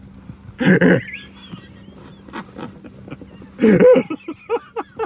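A man laughing hard, with two loud bursts of laughter, one about half a second in and one about three and a half seconds in, and short breathy gasps between them.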